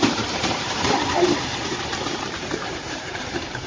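Water splashing and churning as a pair of racing buffaloes gallop through the flooded, muddy Kambala track, with a few faint distant shouts in the first second and a half.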